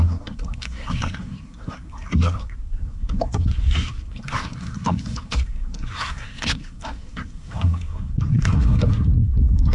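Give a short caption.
Water slapping and lapping against the hull of a drifting outrigger fishing boat, with many short knocks and clicks.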